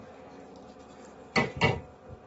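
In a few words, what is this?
kitchen clatter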